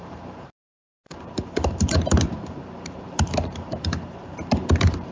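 Computer keyboard typing: irregular clicks of keys, starting about one and a half seconds in, picked up by a video-call microphone.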